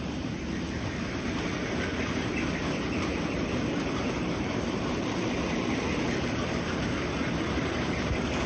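Seed cleaning machinery running steadily with a loud, dense mechanical noise while cleaning rough blazing star seed.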